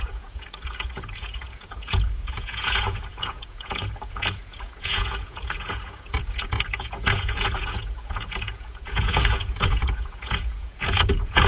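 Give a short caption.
Canoe being paddled: water splashing and lapping against the hull with the paddle strokes, over a gusting low rumble of wind on the microphone.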